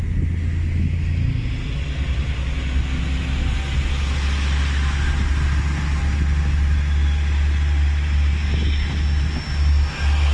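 KiHa 40-series diesel railcar departing, its diesel engine under power with a loud, steady low drone. Hiss from the running gear rises about halfway through and again near the end as the train gathers speed.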